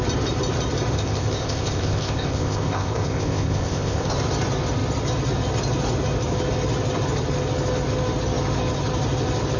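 Miniature train running along its track: a steady low engine drone with a faint higher whine, unchanging throughout.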